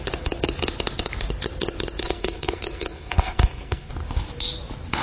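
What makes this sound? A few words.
fingernail tapping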